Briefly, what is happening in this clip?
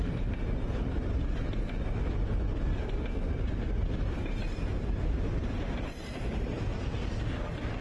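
Norfolk Southern double-stack intermodal freight train rolling past: a steady rumble of steel wheels on rail.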